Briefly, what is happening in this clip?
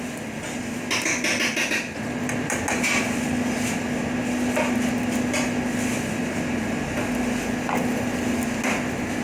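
Tuna, sliced garlic and chili frying in oil in a metal pan: a steady sizzle over a low steady hum.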